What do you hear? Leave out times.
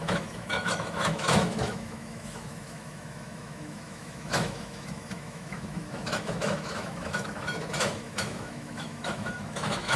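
Komatsu crawler excavator's diesel engine running steadily under load while its bucket pushes into trees and brush, with repeated sharp cracks and knocks of wood breaking and branches snapping.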